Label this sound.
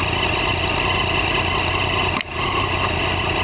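motorcycle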